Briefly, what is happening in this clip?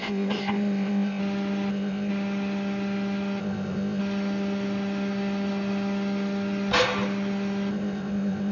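Log-splitting machine's motor-driven hydraulic power unit running with a steady hum, with a few knocks as logs are handled on its steel bed.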